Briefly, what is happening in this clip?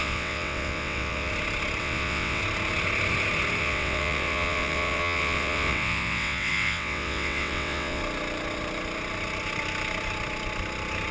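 Go-kart engine at race pace, heard through a helmet camera.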